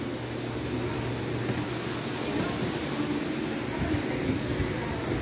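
Refrigerator compressor running with a steady low hum while the system is on the gauges for charging, with a few soft knocks about three and a half to four and a half seconds in.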